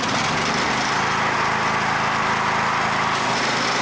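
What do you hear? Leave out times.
A few short clicks.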